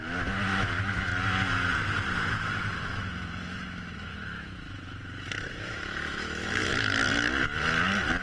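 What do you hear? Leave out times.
Motocross bike engine at close range, revving up and dropping off again and again as the rider accelerates, shifts and brakes around the track.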